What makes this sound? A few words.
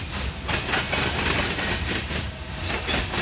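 train wheels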